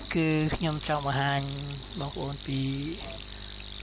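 Speech: a narrator's voice talking in phrases, over a faint steady hum.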